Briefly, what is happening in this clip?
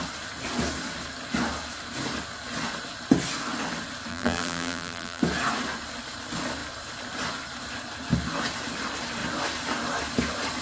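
Wooden spoon stirring and scraping a ground lentil (dal) mixture roasting in ghee in a nonstick frying pan, with a faint sizzle and a few light, irregular knocks of the spoon against the pan. The mixture is being roasted until light and fluffy for panjiri.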